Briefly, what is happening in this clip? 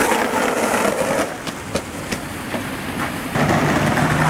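Skateboard wheels rolling over street paving, a continuous rough roll with a few clicks.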